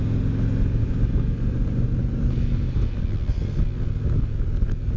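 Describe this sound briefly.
Harley-Davidson touring motorcycle's V-twin engine running steadily under way, with an even rush of wind and road noise over it.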